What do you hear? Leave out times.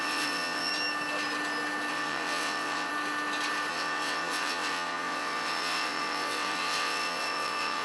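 Date-processing machinery running steadily: an even mechanical hum with several constant tones and faint, irregular ticking.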